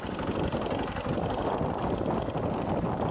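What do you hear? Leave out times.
KTM four-stroke single-cylinder enduro motorcycle engine running while the bike rides over rough, bumpy ground. Wind buffets the microphone, and there are frequent short knocks and rattles.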